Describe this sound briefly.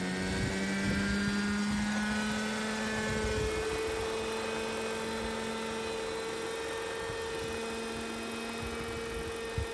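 Vintage Schluter Scout RC helicopter's engine and main rotor spooling up.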